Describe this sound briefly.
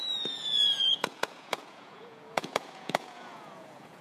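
Backyard consumer fireworks going off: a rapid run of sharp bangs and crackles.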